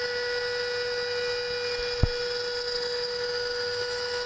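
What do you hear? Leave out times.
CNC router spindle milling 5 mm aluminium sheet: a steady high-pitched whine with a bright, hissing cutting noise above it.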